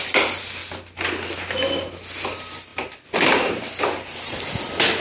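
Scraping and rustling handling noise with a few knocks, over a faint steady low hum.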